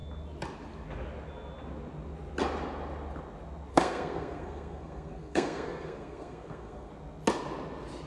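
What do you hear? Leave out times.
Tennis ball struck back and forth by rackets in a baseline rally.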